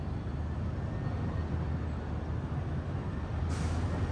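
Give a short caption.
Road traffic.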